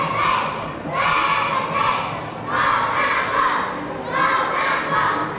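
A youth cheerleading squad shouting a cheer in unison, in loud rhythmic bursts a little more than one a second, with crowd cheering mixed in.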